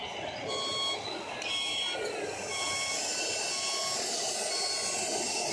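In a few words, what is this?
reversing beeper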